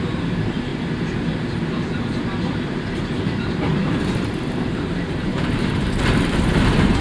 Rue Royale, Bruxelles, Belgique - Tram 93 binaural
Old model tram, lot of vibrating sounds.
Tech Note : SP-TFB-2 binaural microphones → Sony PCM-M10, listen with headphones.